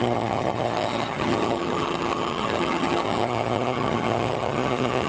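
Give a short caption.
Yamaha 100J 100cc two-stroke kart engine running at racing revs under the driver.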